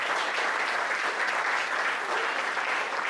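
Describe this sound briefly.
Audience applauding, many hands clapping at once in a dense, steady wash.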